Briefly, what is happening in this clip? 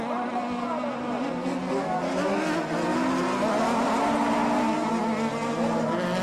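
Several autocross buggies racing on a dirt track. Their engine notes overlap and keep rising and falling as the cars accelerate, shift and back off for the bend.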